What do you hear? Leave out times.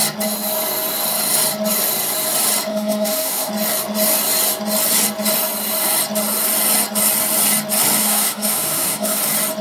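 Wood lathe running with a steady motor hum while a hand-held chisel cuts into the spinning wooden vase blank, giving a continuous rasping hiss of shavings that breaks off briefly many times.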